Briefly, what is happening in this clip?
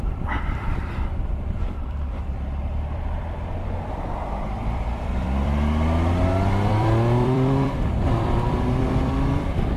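Triumph Tiger Sport's three-cylinder engine accelerating under way.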